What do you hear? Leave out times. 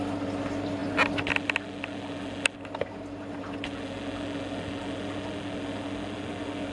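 A home-built pot still running during an apple brandy run: a steady low hum under a constant watery hiss, with a few short bursts of rapid dripping or bubbling ticks and some sharp single clicks.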